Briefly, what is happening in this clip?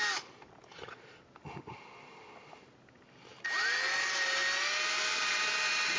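Milwaukee cordless drill driving screws into a pressure-treated wood block, running in bursts. There is a short burst first.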